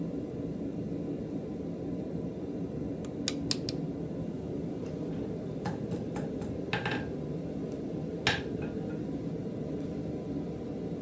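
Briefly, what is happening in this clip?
Steady low hum of the forge's air blower, with scattered light metallic clinks and taps of steel tools.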